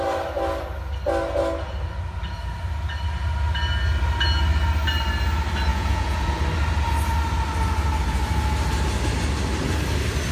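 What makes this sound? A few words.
freight train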